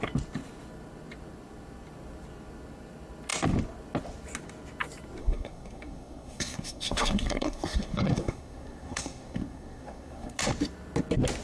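Scattered clicks and snaps of plastic as a pry tool is worked along the seam of a Dell Inspiron 15 5000 laptop's case, unlatching the clips that hold its two plastic shells together. A few single clicks come first, then a quicker run of clicks past the middle.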